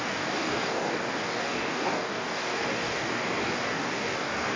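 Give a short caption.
Wind rushing over the onboard camera of a Volantex Phoenix 1600 electric RC glider, with the high whine of its electric motor and spinning propeller.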